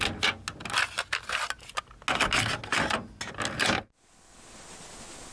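A quick, irregular run of sharp clicks and clacks for about four seconds. It stops, and a faint hiss slowly swells in its place.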